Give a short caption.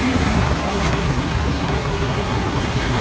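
Road traffic, with cars and a pickup truck driving past.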